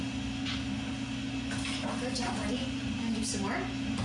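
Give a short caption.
Dog whining in high, wavering glides while waiting, over a steady electrical hum.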